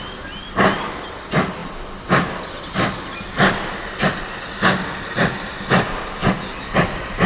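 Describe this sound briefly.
GWR small prairie 2-6-2 tank engine 5542 starting away with a train.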